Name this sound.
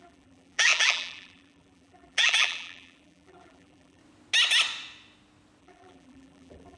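parrot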